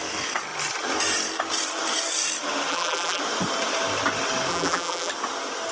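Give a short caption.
Wood lathe spinning a wooden cot leg while a hand chisel shaves it: a continuous scraping hiss of wood being cut, rising and falling with frequent rasping scratches as the tool is pressed in and eased off.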